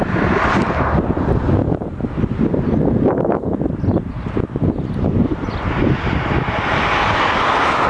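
Wind buffeting the microphone in uneven gusts, with a rushing noise that swells over the second half.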